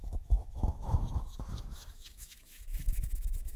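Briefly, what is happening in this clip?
Bristle brush stroked close against the microphone in uneven passes.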